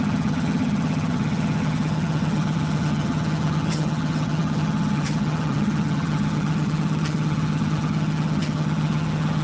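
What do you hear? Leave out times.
Motor-driven pump running steadily, pushing liquid through a Liquid Controls M-7-1 positive-displacement flow meter and a master meter in a calibration run.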